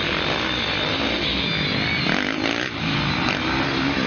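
Motocross bike engines revving hard, their pitch rising and falling as the throttle is worked over jumps and through corners.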